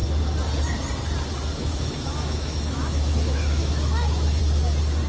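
A steady low rumble with faint, scattered voices of people talking in the background.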